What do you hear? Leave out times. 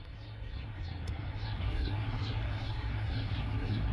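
Outdoor background sound.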